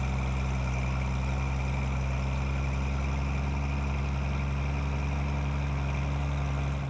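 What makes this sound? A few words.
tractor engine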